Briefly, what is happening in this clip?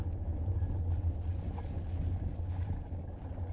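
Ride noise from a mountain bike on the move.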